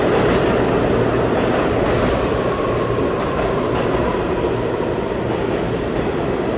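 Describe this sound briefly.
New York City subway train moving through the station.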